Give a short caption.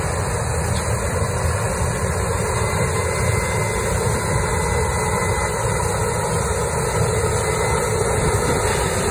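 Heavy farm machinery running steadily at harvest: the diesel engines of a tractor pulling a grain cart and a Case IH combine harvesting corn.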